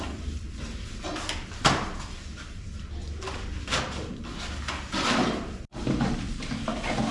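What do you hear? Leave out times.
Thin wooden rolling pins knocking and rolling on wooden boards as tiri bread dough is rolled out: a run of irregular clicks and knocks over a steady low hum.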